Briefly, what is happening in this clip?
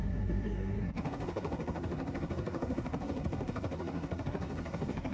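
Helicopter in flight: a steady low drone.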